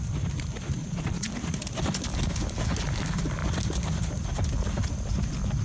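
Horse's hoofbeats on a sand arena, uneven and soft, with a few sharper clicks in the middle as the horse passes close, over a steady low rumble.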